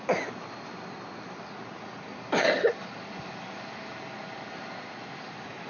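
A person coughing: one short cough about a third of a second in, then a louder, longer double cough a couple of seconds later.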